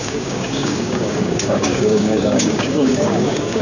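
Low murmur of a crowd of men's voices with a dove cooing, and two sharp clicks about a second apart in the middle.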